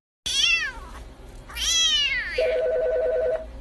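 A young tabby kitten meows twice, high-pitched calls that rise and fall. After them a telephone rings once for about a second with a steady warbling tone.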